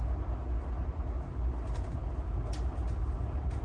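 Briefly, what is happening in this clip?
Inside a moving passenger train carriage: the steady low rumble of the train running on the rails. Several sharp clicks cut through it.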